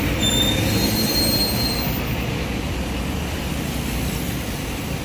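Road traffic passing close by, with buses, a minibus and cars giving a steady low engine rumble. A thin, high squeal comes in about half a second in and fades out after a second and a half or so.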